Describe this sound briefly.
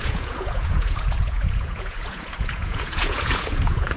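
Wind rumbling on the microphone over water lapping and splashing at the angler's feet, with several sharper splashes as a hooked bass is played and landed.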